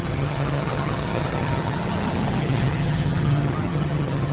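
A motor vehicle engine running nearby, its low hum rising a little and growing louder about halfway through, over steady outdoor noise.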